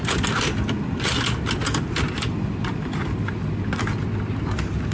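Chopsticks clicking against scallop shells in a pan: a quick run of sharp clicks over the first two and a half seconds, then only a few.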